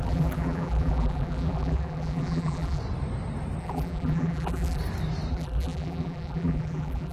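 Steady low outdoor background rumble, with a few faint crinkles and ticks of clear plastic protection film and its backing tape being peeled and handled.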